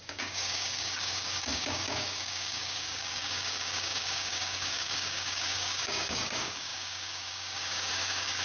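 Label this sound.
frying food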